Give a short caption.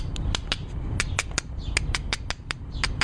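A small round hammerstone tapping along the edge of a stone flake while knapping.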